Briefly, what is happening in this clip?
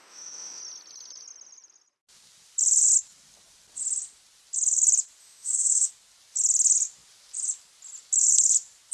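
Bohemian waxwings giving their high, ringing trilled calls.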